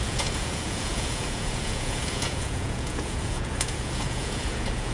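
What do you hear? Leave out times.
A burning pyrotechnic hissing steadily.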